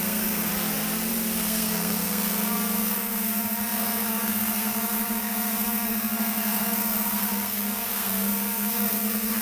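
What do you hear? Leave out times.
Multirotor camera drone's electric motors and propellers humming steadily, heard close from the drone's own onboard camera.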